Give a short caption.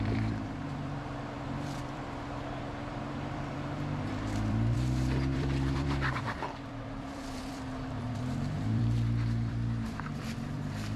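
Jeep Wrangler engine running low.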